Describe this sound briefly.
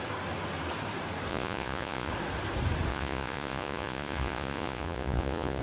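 Stream water rushing steadily over a natural rock ledge and through a rock channel.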